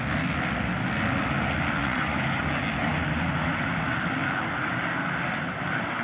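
Several 450cc four-stroke motocross bike engines running hard around the track at once, blending into one steady, loud engine noise.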